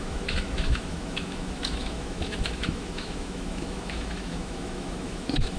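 Computer keyboard typing: soft, scattered keystrokes at an unhurried pace, with a slightly heavier key press near the end.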